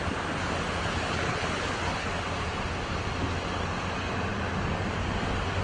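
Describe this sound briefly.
Steady rush of surf and gushing water, with the low drone of bulldozer diesel engines running underneath.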